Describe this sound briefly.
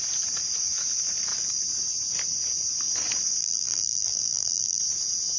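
A steady, high-pitched drone of insects, with soft rustles and crackles of dry leaf litter as a hand picks mushrooms from it.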